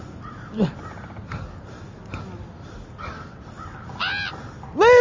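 Crows cawing in woodland: faint, scattered caws at first, then a short caw and a loud, drawn-out caw near the end that rises and falls in pitch.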